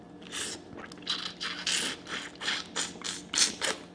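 A person eating a boiled shrimp dripping with seafood sauce: a run of short, wet mouth sounds from biting and sucking on the shrimp, about three a second, starting about half a second in.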